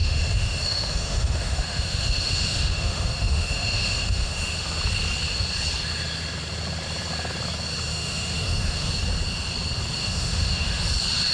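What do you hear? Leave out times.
Sikorsky UH-60 Black Hawk helicopter hovering low: a steady high turbine whine over the uneven low thudding of its rotor.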